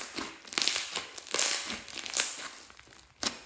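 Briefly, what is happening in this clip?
Hands squishing, pressing and stretching a large lump of red slime.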